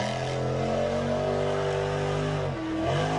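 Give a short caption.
Monster truck engine revving hard in repeated bursts.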